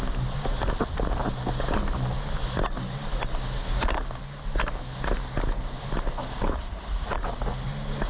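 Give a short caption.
Jet ski engine running at speed, with a string of sharp knocks and splashes as the hull slaps across waves.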